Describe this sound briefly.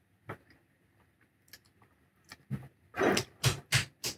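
Close-up eating sounds: a fork clinking against a ceramic bowl a few times.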